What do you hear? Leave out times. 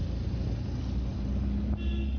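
Road traffic heard from the back of a moving truck: steady engine and road rumble.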